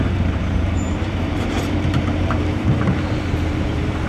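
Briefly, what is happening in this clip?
Heavy diesel earthmoving machinery running.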